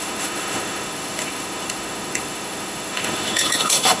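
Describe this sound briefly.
Light clicks and taps of a plastic model kit fuselage half and a small hobby tool being worked, faint for most of the time.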